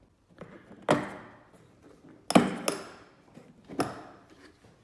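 Plastic latches of a Bosch hard tool carry case being unclipped and the case handled: four sharp plastic clicks and knocks, roughly a second apart.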